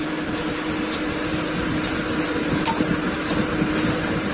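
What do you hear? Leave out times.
A spatula scrapes and taps in a nonstick wok, stirring napa cabbage and enoki into simmering sauce.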